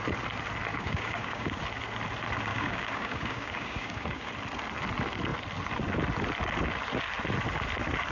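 Bicycle tyres rolling over a gravel trail: a continuous crackle of crunching stones. Wind buffets the microphone near the end.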